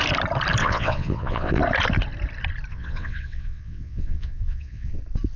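Water splashing and rushing as a swimmer and camera go under the surface, then muffled underwater sound: a low rumble with scattered faint clicks and bubbling.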